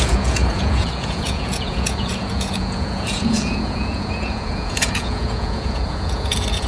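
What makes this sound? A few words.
knife on wood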